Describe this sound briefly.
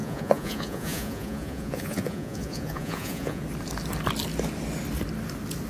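Dog licking and smacking its lips close up: a string of small wet clicks.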